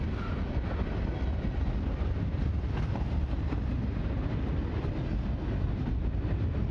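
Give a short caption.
Freight train of boxcars and autorack cars rolling past close by: a steady rumble of steel wheels on rail.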